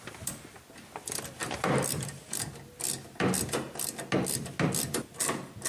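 Small 7 mm ratchet clicking in quick back-and-forth strokes, about three a second from about one and a half seconds in, as it tightens the mounting screw that spreads the bed light's wing clip behind the truck bed wall.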